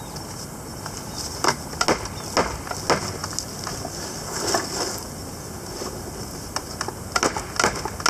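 Homemade wooden sifter box being worked with dirt in it, its frame knocking sharply about twice half a second in two runs, four knocks and then three.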